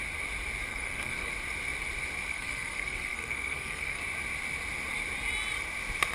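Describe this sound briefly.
Steady rush of water pouring over a FlowRider sheet-wave machine.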